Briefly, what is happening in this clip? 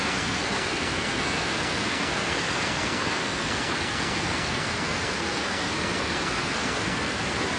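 Rushing water of a rocky stream below a waterfall: a steady, even rush that does not change.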